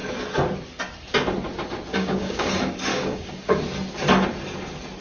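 Steel grill grate under a braai's charcoal top-heat box being slid and shifted into place, a run of scraping metal clanks about every half second that die away near the end.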